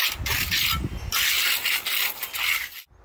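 Steel trowel scraping and pressing across wet concrete, a run of about five rough strokes, as the foundation concrete is worked level.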